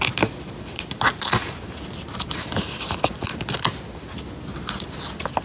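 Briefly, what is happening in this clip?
Stampin' Dimensionals foam adhesive pieces being peeled from their backing sheet and pressed onto the back of a cardstock panel. The result is scattered, faint, short clicks and paper crackles.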